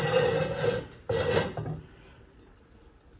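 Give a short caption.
The heavy lid of an enamelled cast-iron Dutch oven is lowered onto the pot and shifted into place, scraping and rubbing on the rim.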